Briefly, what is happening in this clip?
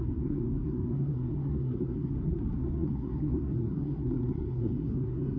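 Steady cabin roar of a Boeing 737-800 airliner in descent, heard from a seat over the wing: engine noise and airflow, mostly a deep rumble.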